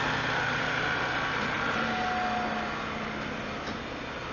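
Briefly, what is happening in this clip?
Engine of the heavy-haul road transporter carrying a 485-series railcar, running steadily at low speed with a constant low hum.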